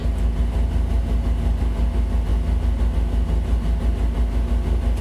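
Tugboat's diesel engines running steadily, heard on board: a deep, even drone with a few steady low tones above it.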